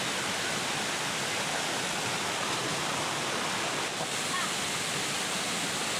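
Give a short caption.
Steady rush of a waterfall and its flowing river water.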